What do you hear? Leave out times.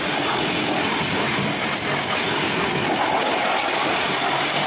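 Pressure washer running, its water jet spraying against a car's bodywork and rear wheel with a steady machine hum under the spray.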